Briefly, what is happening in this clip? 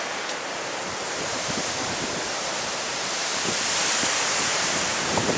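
Storm wind gusting through trees and bushes.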